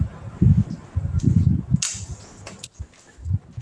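A microphone being handled and swapped over a video call: a run of muffled low bumps and rubbing, with a sharp click about two seconds in and a few lighter clicks just after.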